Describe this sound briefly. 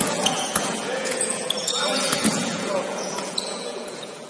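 Basketball bouncing a few times on a wooden sports-hall court amid sneakers squeaking and players calling out, all echoing in the large hall.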